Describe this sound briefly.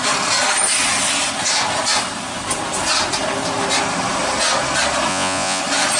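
Slow heavy truck traffic as a dash cam hears it: a steady rushing road noise broken by a string of sharp clicks and knocks.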